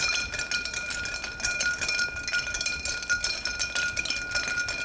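Copper bar spoon stirring ice in a glass mixing glass to chill a cocktail: a steady stream of quick light clinks and ice rattling, with the glass ringing at two steady tones underneath.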